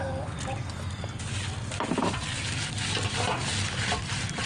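Hands rubbing seasoning into raw whole chickens in a stainless steel bowl: wet squelching and rustling of the meat and lemongrass, starting about a second in, with a couple of sharp clicks.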